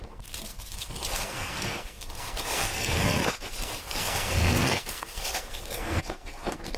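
Close-miked crunching and chewing of ice chunks coated in matcha powder, with dense crackling crunches and sharp snaps as the ice is bitten and broken between the teeth.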